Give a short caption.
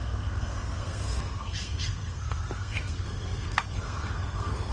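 Birds chirping faintly over a steady low rumble.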